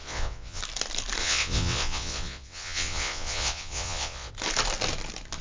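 Clear plastic wrapper of a trading card pack crinkling in the hands as it is opened and the cards are pulled out.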